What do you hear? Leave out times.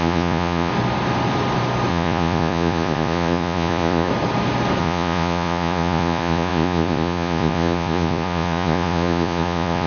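Boat engine running at a steady, unchanging speed: a constant low hum with a steady tone, over wind and water noise.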